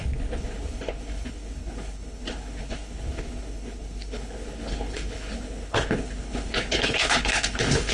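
Handling of a paper-and-plastic food packet: a few faint clicks, then from about two-thirds in a burst of sharp crinkles and taps as the packet is moved and set down on the table.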